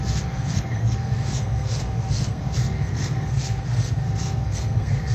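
Baby wipe rubbed back and forth over a waxed, painted wooden board, a quick scrubbing at about four strokes a second as antique wax is wiped off to distress the finish. A steady low hum runs underneath.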